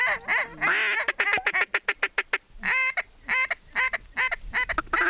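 Hand-held duck call blown in a series of quacks, with a quick run of short, rapid notes between about a half and two and a half seconds in, then more quacks.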